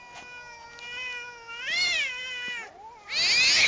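Cats fighting: one long drawn-out yowl that swells and rises in pitch about two seconds in, then a loud harsh screech near the end as the two cats clash.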